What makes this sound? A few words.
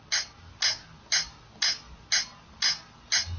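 metronome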